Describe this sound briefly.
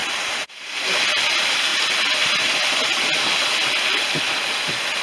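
Steady rush of running water from a shallow, rocky creek.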